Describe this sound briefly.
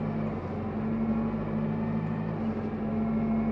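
Tractor engine running steadily while towing a rotary hay rake.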